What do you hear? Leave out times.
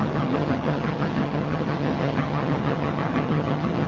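Steady running noise of a moving train, a continuous rumble with hiss.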